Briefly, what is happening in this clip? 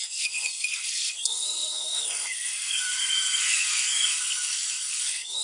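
Small high-speed rotary cutting tool cutting out a metal brace in a truck radiator core support, its high whine dipping in pitch as it bites and rising again as it frees up, several times over.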